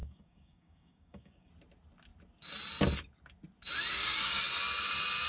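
DeWalt 20V XR cordless drill backing out a screw from a switch plate. It spins briefly about two and a half seconds in, then runs steadily for over two seconds with a steady high whine.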